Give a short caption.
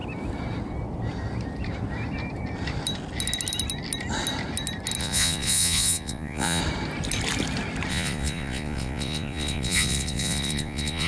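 Spinning reel clicking and ticking in short bursts while a hooked sea trout is played in on a bent rod.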